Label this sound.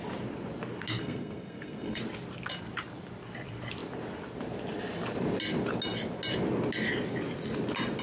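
cutlery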